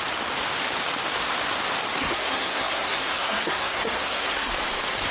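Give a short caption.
Heavy rain falling hard and steadily.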